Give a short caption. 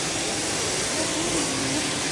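Steady background hum of a large indoor shopping mall, air-handling noise with a faint wavering murmur, like distant voices, over it.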